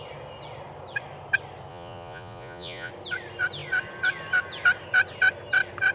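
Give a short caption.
Wild turkey calling.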